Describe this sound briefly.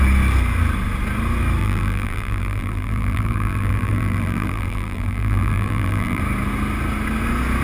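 ATV engine running as the quad is ridden along a gravel trail.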